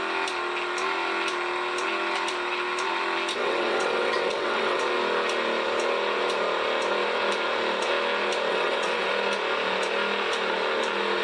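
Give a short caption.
Two DUCATI SW7000 swing-gate actuators running as a steady electric motor whine while their screw rods extend.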